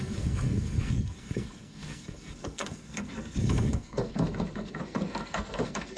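Irregular clicks and knocks of hands handling electric trolling-motor power cables and their metal ring terminals in an aluminium boat's battery compartment, with a sharper clack about four seconds in. Low muffled rustling of a jacket sleeve rubbing on the microphone comes twice.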